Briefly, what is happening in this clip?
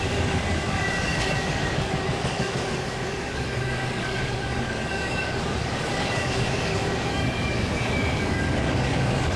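Loaded double-stack intermodal container well cars rolling past close by: a steady rumble and clatter of steel wheels on the rails, with thin, steady high-pitched wheel squeal running through it.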